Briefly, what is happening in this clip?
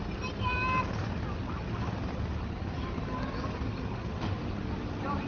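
Parade vehicles rolling slowly past with a steady low engine rumble, under scattered voices of onlookers.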